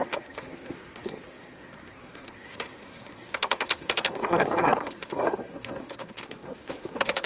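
Roofing felt scraping and rustling under a hand, with quick runs of small rattling clicks from nails in a plastic tub, about three and a half seconds in and again near the end.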